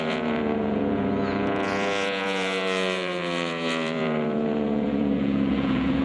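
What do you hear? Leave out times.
Several North American T-6 Texans' Pratt & Whitney R-1340 nine-cylinder radial engines and propellers running overhead. Their pitch rises and falls as the aircraft move through their manoeuvres.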